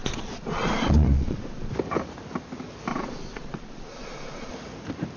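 A car door shuts with a heavy thump about half a second in. After it comes a steady hiss with a few faint clicks and rustles from inside the car.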